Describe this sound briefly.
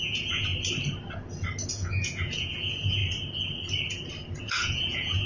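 Close eating sounds: chewing on dumplings and chopsticks clicking against a ceramic bowl and plate, as sharp scattered clicks.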